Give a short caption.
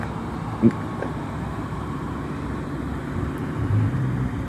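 Steady background hum of motor vehicles.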